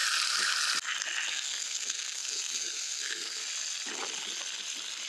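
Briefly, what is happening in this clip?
Hot oiled pan sizzling as fresh rice noodles go in and are handled, with crinkling, crunching sounds through the sizzle.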